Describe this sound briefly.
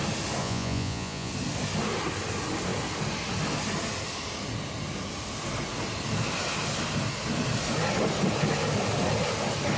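Pressure-washer lance spraying water onto a car's bodywork.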